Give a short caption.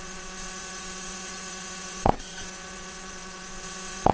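Steady, faint electrical hum with a buzzing tone, broken by sharp clicks.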